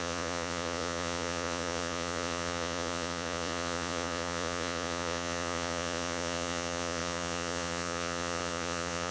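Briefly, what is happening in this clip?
15 HP Kirloskar diesel engine running steadily at a constant speed, turning a flat-belt pulley drive; a loud, even mechanical drone with no change in pace.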